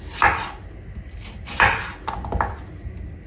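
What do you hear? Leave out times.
Chef's knife cutting peeled raw potatoes into wedges on a wooden cutting board.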